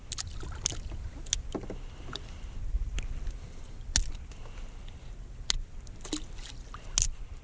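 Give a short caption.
Water lapping and splashing, with a steady low rumble underneath and about fifteen sharp clicks and light knocks scattered at irregular intervals.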